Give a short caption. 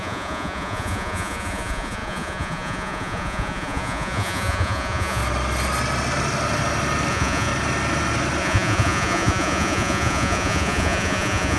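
International Harvester 3588 tractor's DT-466 six-cylinder turbo diesel running as the tractor drives.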